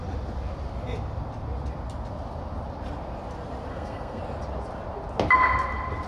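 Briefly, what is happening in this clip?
Low murmur of spectators in a covered bolo palma alley.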